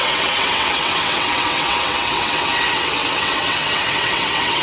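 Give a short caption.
Large band sawmill running, its blade cutting lengthwise through a teak log with a steady mechanical whirr and hiss.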